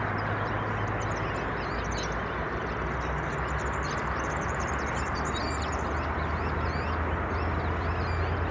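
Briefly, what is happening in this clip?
Diesel railcar idling at the platform.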